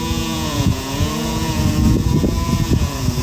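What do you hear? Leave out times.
Two-stroke brush cutter with a nylon cord head cutting grass at high throttle.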